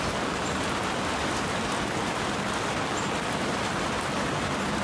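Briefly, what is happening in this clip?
Steady rushing of water in a rocky stream: an even, unbroken hiss with a few faint ticks.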